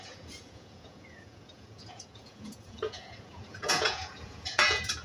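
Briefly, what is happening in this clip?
Steel kitchen utensils being handled: light clinks, taps and knocks of a steel plate, spoon and bowls.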